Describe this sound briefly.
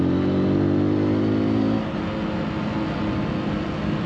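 Zontes G155 motorcycle's single-cylinder engine under way, the revs climbing and falling again and again as the rider accelerates, shifts and eases off through bends.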